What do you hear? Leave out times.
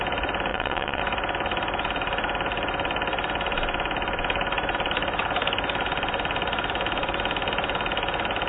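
A steady mechanical drone made of many fixed tones, running evenly with no rise or fall.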